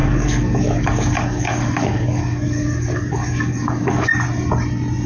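Dry-erase marker writing numbers on a whiteboard: a run of short, faint strokes with a few light clicks, over a steady low hum.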